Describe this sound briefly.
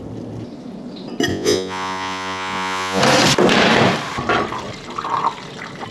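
Kitchen sounds of cooking: a stainless steel saucepan and utensils knocking and clinking while thick tomato sauce is poured and stirred.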